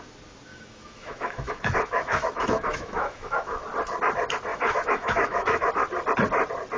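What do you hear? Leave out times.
A dog panting close to the microphone.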